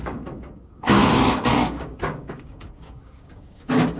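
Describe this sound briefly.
Pneumatic air hammer with a chisel bit cutting the spot welds that hold a channel to the sheet-metal cab floor of a 1950 Chevy 3100. It runs in repeated bursts.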